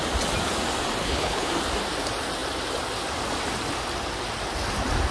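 Steady hiss of small waves washing onto a sandy beach.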